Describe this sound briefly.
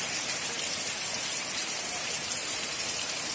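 Heavy rain mixed with small hailstones falling on concrete paving: a steady, dense hiss of drops striking the ground.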